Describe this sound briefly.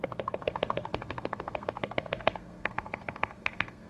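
Typing on a modded Anne Pro 2 mechanical keyboard with lubed Durock POM linear switches, tape-modded and foam-dampened: a steady stream of key clacks.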